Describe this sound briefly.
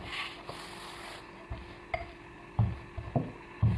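Wooden rolling pin rolling out dough on a wooden board: faint, irregular soft knocks and thumps as the pin is rolled and set down.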